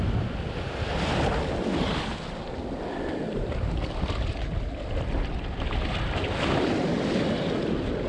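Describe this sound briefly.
Breaking surf and foaming whitewater rushing around a kayak as it is paddled out through the waves, with wind buffeting the microphone. Several louder surges come as waves break over the boat.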